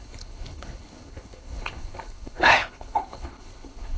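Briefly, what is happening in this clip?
Close-up chewing and mouth sounds of a man eating mutton biryani by hand, with scattered small wet clicks and smacks.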